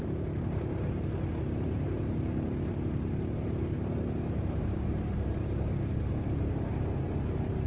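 B-17 bomber's Wright R-1820 Cyclone nine-cylinder radial engines running with propellers turning, heard loud and steady from inside the fuselage. The low drone strengthens slightly about halfway through.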